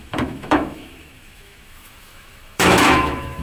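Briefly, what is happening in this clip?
Metal parts of a commercial clothes dryer being handled: a run of knocks and clunks.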